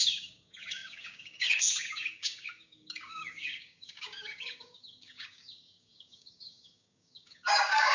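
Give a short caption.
Caged budgerigars chirping and chattering, a steady run of short high chirps.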